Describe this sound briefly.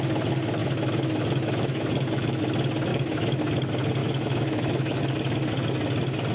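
John Deere tractor's diesel engine running steadily at an even, low speed, with no revving, while the tractor is driven slowly through the water.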